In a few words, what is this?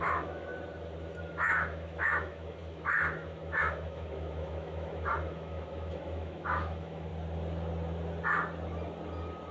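bird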